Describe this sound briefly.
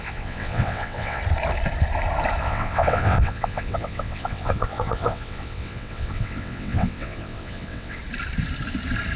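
Water sloshing and gurgling around an action camera held at and under the surface of shallow sea water, heard muffled through its waterproof housing.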